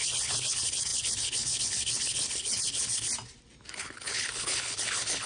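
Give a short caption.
Sandpaper rubbed back and forth by hand along the steel blade of an old P.S. & W. Co. drawknife, scrubbing at its rust and pitting with quick, steady scratchy strokes.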